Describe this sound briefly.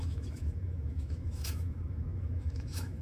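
Hockey trading cards being flipped through by hand, slid one off the stack and behind another, giving a few soft, brief swishes of card on card over a low steady hum.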